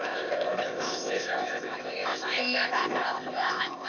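A group of people chattering, several voices talking over one another at a low level.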